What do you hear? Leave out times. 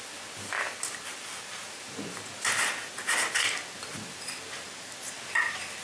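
Small clicks and taps of handling as the strap-joined rubber lens caps are pulled off a rifle scope and handled.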